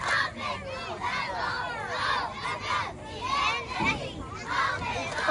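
A group of young girls shouting a sideline cheer together, many high voices overlapping in repeated loud calls.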